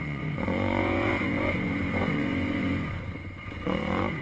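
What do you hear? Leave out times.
Dirt bike engine revving up and down over and over as the throttle is worked on a rough trail, with a few sharp knocks from the bike over rough ground.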